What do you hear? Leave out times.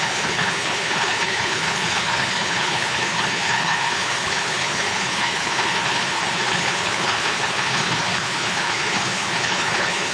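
A-10 Thunderbolt II's turbofan engines running steadily.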